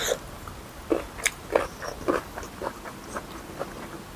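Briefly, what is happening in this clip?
Close-up eating sounds: people chewing and biting food, with scattered short crunches, smacks and clicks.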